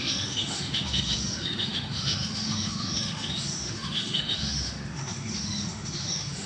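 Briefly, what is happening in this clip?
Small birds chirping rapidly and without pause, a dense stream of short high chirps.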